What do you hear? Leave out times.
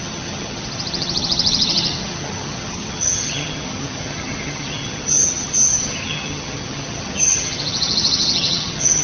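Small wild birds calling.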